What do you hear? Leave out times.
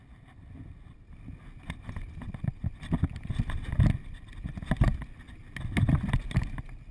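Downhill mountain bike running fast over a dirt trail: tyres rumbling over dirt and roots, with the bike rattling and knocking on rough ground in irregular surges.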